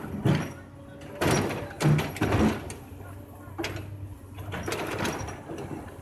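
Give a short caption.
Komatsu 200 excavator running under load while its bucket tears into a wood-frame house: the engine drones steadily under a string of crashes and cracks of breaking lumber and falling debris, a dozen or so separate impacts.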